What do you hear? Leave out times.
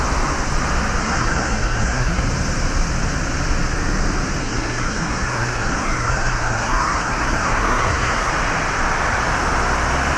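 GE90 turbofan engines of a Boeing 777-300ER at takeoff power: a steady, dense jet noise that fades gradually as the airliner accelerates away down the runway on its takeoff roll.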